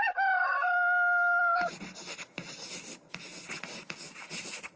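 Rooster crowing a cock-a-doodle-doo: short rising notes, then one long held note lasting about a second and a half. A rough, hissing rustle with a few sharp clicks follows for about three seconds.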